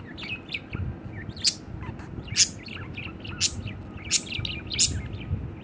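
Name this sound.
budgerigar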